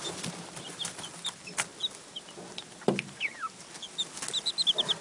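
Baby chicks peeping: short high chirps scattered throughout, one longer falling peep a little after three seconds in, and a quick run of peeps near the end. A few clicks and a knock about three seconds in.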